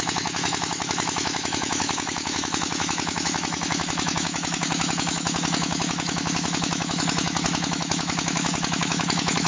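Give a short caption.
A 25 HP Petter diesel engine running steadily, driving a tubewell pump, with a fast, even chugging beat.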